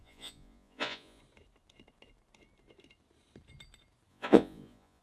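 Small metallic clicks and clinks as the cover screws come out of a bronze raw water pump and are handled. Near the end come two sharp, ringing knocks of a screwdriver against the pump's bronze cover plate as it is worked loose.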